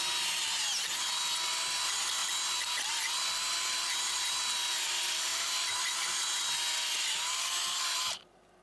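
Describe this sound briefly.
Cordless drill spinning a 3.5-inch garden auger bit down into flower-bed soil, its motor whining steadily with a couple of brief dips in pitch.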